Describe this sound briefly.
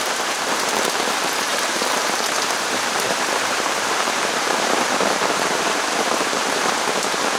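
Heavy rain falling steadily on a camping tarp and tent and the forest around them, with an occasional single drop ticking.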